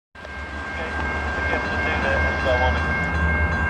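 A steady low rumble with a constant high-pitched whine, fading in at the start, with faint voices in the background.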